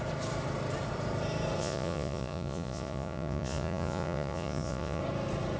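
Garden pulling tractor's engine running steadily at the start line before a pull.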